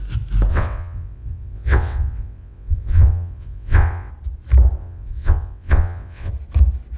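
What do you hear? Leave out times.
Kitchen knife cutting and dicing an apple on a wooden cutting board.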